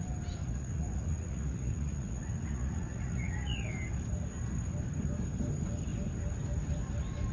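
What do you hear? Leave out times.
Birds calling.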